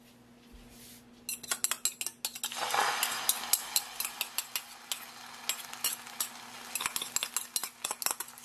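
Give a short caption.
Beaten egg yolk being stirred with a metal spoon against a bowl in rapid clinks.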